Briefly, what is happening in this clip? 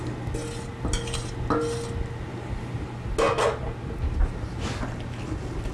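Metal spoon scraping and clinking against a small saucepan as melted butter is scraped out into a mixing bowl. There are a few ringing clinks.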